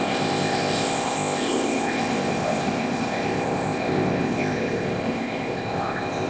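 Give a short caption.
A Shinkansen train running slowly into a station platform, with a rumbling run-in and a steady high-pitched whine.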